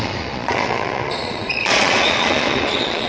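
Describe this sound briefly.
Badminton rackets striking a shuttlecock during a doubles rally: a series of about six sharp cracks.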